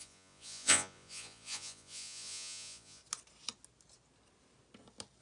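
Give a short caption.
Small handling sounds of paper crafting: metal tweezers and cardstock pieces clicking and tapping on a craft mat.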